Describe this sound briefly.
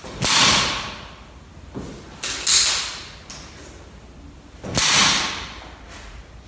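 SwingRite swing-training club clicking as it is swung back and forth.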